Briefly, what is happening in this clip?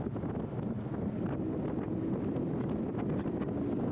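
Wind buffeting the microphone of a moving motorcycle, with the Honda CBR150R's single-cylinder engine running steadily underneath and its pitch shifting slightly.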